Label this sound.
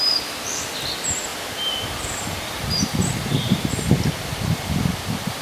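bird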